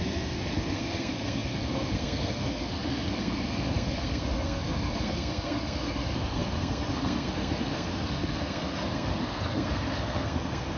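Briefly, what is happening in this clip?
Steady rushing roar of canal water pouring over a concrete drop in white foam, loud and even.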